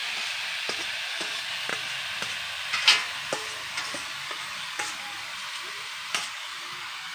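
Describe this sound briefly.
Chopped greens sizzling in hot oil in a steel wok, with a few sharp metal clinks of a spatula and colander against the pan.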